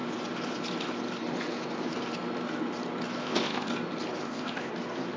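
Steady mechanical hum of kitchen equipment running, with a few faint soft ticks and rustles as dough is handled.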